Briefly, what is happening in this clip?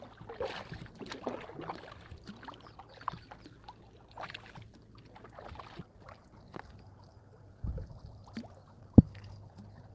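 Canoe paddling on a river: irregular paddle strokes in the water, with birds calling.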